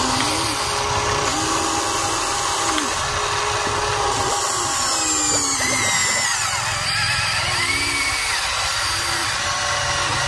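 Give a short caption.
Huina radio-controlled toy excavator's electric motors whining as it swings and works its boom and bucket.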